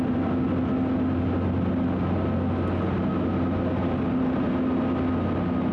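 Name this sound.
work train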